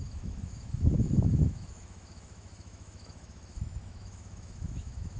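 Insects chirping in a steady high pulsing trill, with a second, shorter chirp repeating about twice a second. A low rumble is loudest from about a half to one and a half seconds in.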